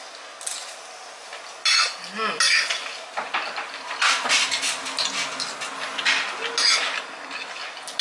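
Metal spoon scraping and clinking against a plate as rice and vegetables are scooped up: a series of short sharp scrapes, busiest in the middle.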